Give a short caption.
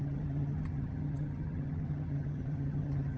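Car driving at speed on an expressway, heard from inside the cabin: a steady rumble of engine and tyre road noise with a low hum.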